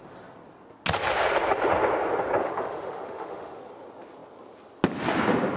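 Two aerial firework shells bursting, one sharp bang about half a second in and another about four seconds later, each followed by a couple of seconds of fading echo.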